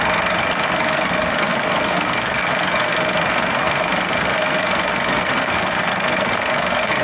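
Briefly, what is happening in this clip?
8 mm film projector running: a steady mechanical whirr with constant tones, starting a moment in and holding unchanged.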